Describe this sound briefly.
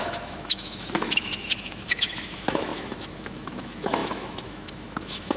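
Tennis rally.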